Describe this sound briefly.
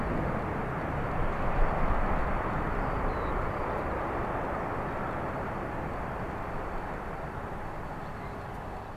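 Jet airliner's engines on the landing roll just after touchdown.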